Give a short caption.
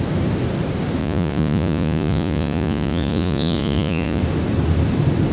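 Garden ambience: a low rushing background noise that swells and eases, under a faint steady high insect trill.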